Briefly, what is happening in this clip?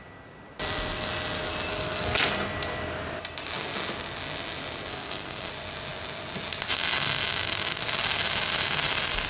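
Electric arc welding on steel car-body panels.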